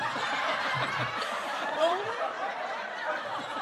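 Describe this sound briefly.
Three people laughing hard together, several laughs overlapping.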